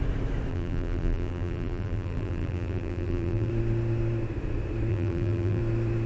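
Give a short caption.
Honda CBR600's inline-four engine running at a steady cruising pitch, heard from the rider's helmet.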